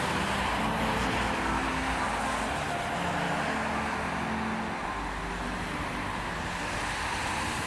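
City street traffic: cars driving by with a steady rush of tyre and engine noise.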